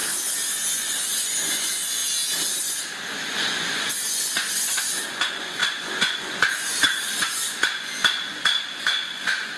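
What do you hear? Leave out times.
Metalworking clatter from slotted sheet-steel discs being worked by hand: repeated metallic knocks and taps over steady shop noise.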